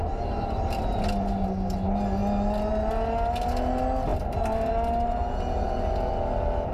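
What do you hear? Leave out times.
BMW 325 Group A rally car's straight-six engine heard from inside the cabin at full stage pace. Its note keeps climbing and falling as it accelerates, lifts and shifts gear, with a few sudden drops in pitch. Sharp clicks and knocks sit over a steady low road rumble.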